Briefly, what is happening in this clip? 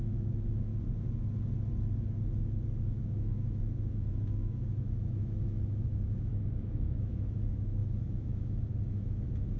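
Scania S520's 16-litre V8 diesel engine running with a steady low drone, heard from inside the truck's cab.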